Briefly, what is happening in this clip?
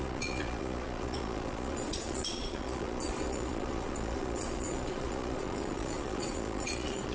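Metal spoons clinking against ceramic bowls.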